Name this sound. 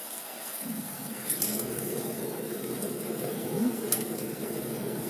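pouring grain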